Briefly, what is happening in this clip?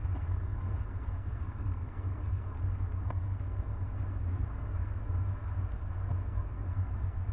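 Steady low rumble of a car's engine and tyres, heard from inside the moving car's cabin.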